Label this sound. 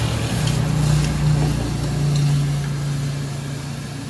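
motor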